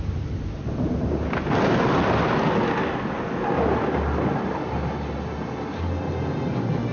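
Thunder over steady rain: a sharp crack about one and a half seconds in, then a long rumble that swells once more and slowly fades.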